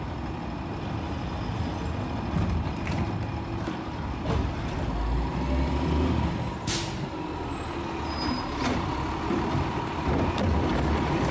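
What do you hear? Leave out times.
Diesel Autocar ACX garbage truck running as it pulls up to the carts.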